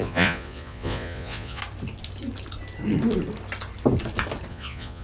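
Several people eating by hand: wet chewing and lip smacking with scattered sharp clicks, and a brief murmur about two and a half seconds in.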